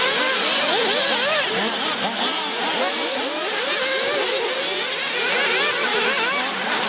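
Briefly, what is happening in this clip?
Several nitro-powered RC cars racing together, their small two-stroke glow engines revving up and down over and over, pitches rising and falling and overlapping.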